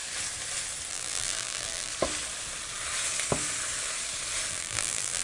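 Ground sweet Italian sausage, chopped fennel and onion sizzling in a hot frying pan as they are stirred and broken up with a spatula, with two light knocks around the middle.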